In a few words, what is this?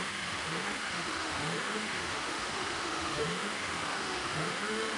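snowmobile engine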